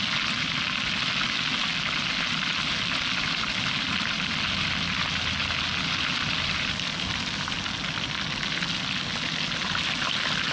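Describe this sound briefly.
Battered fish frying in a skillet of hot oil.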